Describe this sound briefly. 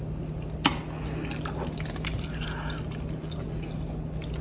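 A person eating black mussels: soft chewing and wet mouth sounds, with a few sharp clicks.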